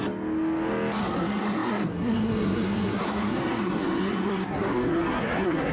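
Race car engines running at high revs in a steady drone, the pitch jumping abruptly to a new level every second or so.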